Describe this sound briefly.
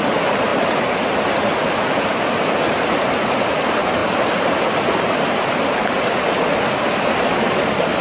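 Shallow stream water flowing, a steady rush.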